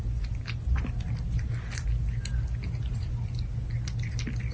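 Kitten chewing and biting on a treat held to its mouth: faint, irregular little clicks over a low steady hum.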